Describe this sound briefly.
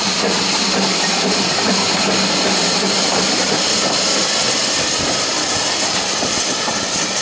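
Narrow-gauge steam locomotive hissing steam as it moves slowly.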